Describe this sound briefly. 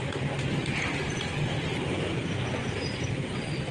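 Katlamma flatbreads deep-frying in a wide pan of hot oil, a steady sizzle over a constant low rumble.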